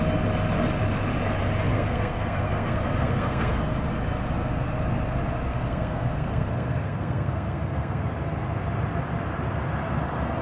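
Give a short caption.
Diesel engine of a single-drum road roller running steadily as it compacts the gravel road base, with a steady whine over the engine rumble.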